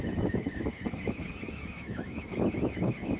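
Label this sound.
trolling motor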